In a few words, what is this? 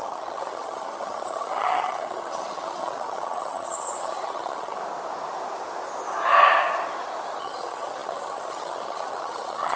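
animal call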